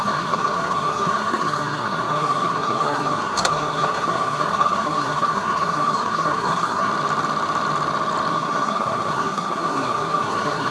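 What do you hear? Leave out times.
Milling machine spindle running steadily with a constant whine, driving a number 7 drill bit into aluminium; the bit is dull and barely cutting.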